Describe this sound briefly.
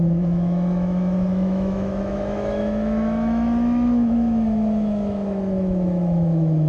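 Yamaha FZS1000 Fazer's inline-four engine under way.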